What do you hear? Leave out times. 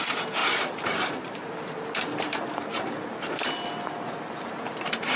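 A folding Madramps flatbed ramp being unfolded: metal ramp rails scraping, sliding and clanking into place.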